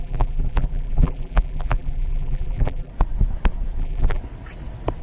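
Pen or stylus knocking and scratching on a writing surface as words are handwritten: irregular sharp taps, about two a second, over a steady low hum.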